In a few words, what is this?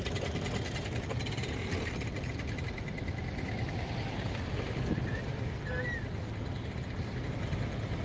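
road traffic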